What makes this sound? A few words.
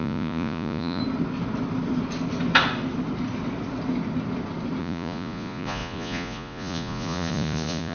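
water tap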